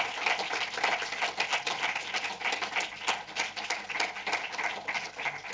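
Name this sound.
applause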